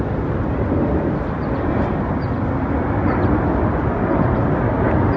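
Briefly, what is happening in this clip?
Outdoor park ambience.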